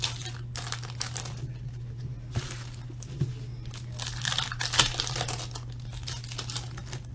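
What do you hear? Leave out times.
Plastic trading-card pack wrappers being torn open and crinkled by hand, with cards handled between, in irregular bursts over a steady low hum.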